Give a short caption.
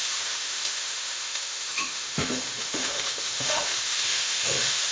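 Ground-beef siopao filling sizzling in a pan while a utensil stirs it.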